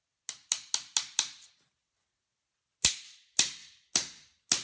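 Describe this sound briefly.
Hammer driving a concrete nail through a metal carpet-to-vinyl gripper transition strip into a concrete subfloor.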